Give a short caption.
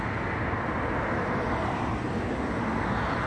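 Steady road traffic noise, swelling and fading slowly as vehicles pass.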